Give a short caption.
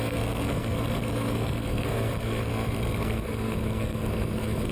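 Motorcycle engine running at road speed, with wind rushing over the microphone.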